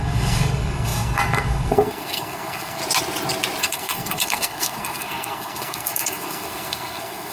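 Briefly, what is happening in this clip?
Unboxing handling noise: a cardboard box is opened and a clear plastic blister tray is slid out and pried open, giving scattered crackles and clicks.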